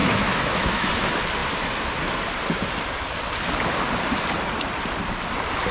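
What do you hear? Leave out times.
Small waves lapping and washing up on a shallow beach, the wash swelling and fading, with wind on the microphone. The sound changes abruptly a few times.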